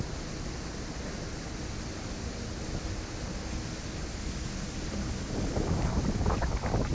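Wind rushing over the microphone on an open ship deck: a steady rushing noise, with stronger gusts buffeting the microphone from about five seconds in.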